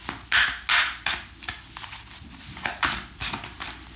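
A deck of tarot cards being shuffled by hand: a series of quick card slaps and flicks, the two sharpest about half a second and a second in, then softer ones.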